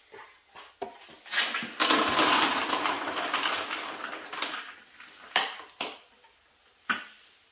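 Rifle brass cases and walnut and corn cob tumbling media being poured out of a vibratory tumbler bowl into a rotary media sifter. The pour makes a dense rattling hiss for about three seconds, fading away. Scattered knocks and clicks of the plastic bowl and sifter come before and after it.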